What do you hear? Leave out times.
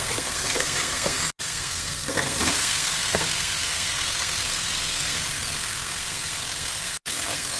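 Spice paste and vegetable pieces sizzling in hot oil in a metal wok, with a spatula stirring and scraping against the pan.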